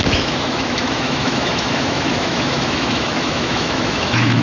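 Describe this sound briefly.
Steady outdoor background hiss with a few faint bird chirps and occasional taps.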